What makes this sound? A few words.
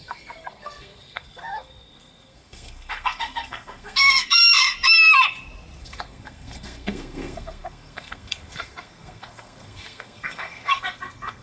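rooster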